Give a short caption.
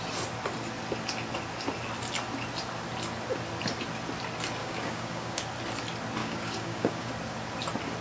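Close-miked eating: chewing, lip smacks and noodle slurping as two people eat pancit.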